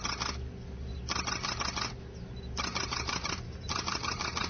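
Camera shutters firing in rapid bursts: four short runs of quick clicks about a second apart.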